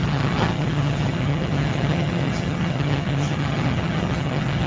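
Steady running noise of a passenger train in motion, heard from inside the carriage, with a faint click about half a second in.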